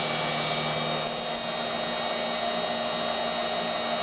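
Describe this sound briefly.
X2 mini mill with a scratch-built servo-driven 4th axis turning an aluminum part with a carbide insert.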